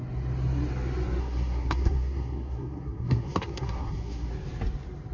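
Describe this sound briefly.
Low rumble of a car idling at a red light, heard from inside its cabin, with cross traffic passing in front.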